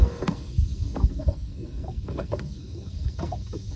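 Small waves slapping against the hull of a boat: irregular knocks and splashes over a low rumble, with a louder thump near the end.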